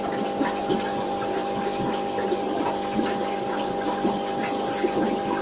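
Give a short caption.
Aquarium pump running with a steady hum of several tones, over constant water noise sprinkled with small ticks.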